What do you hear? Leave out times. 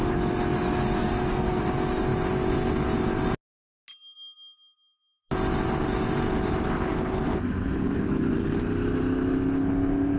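Yamaha R1's crossplane inline-four engine running at steady revs.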